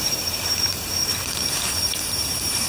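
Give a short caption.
Crickets trilling steadily in the evening.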